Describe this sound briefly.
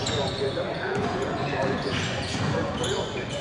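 Live gym sound from a basketball game: a basketball bouncing on a hardwood court among players' and spectators' voices echoing in a large hall.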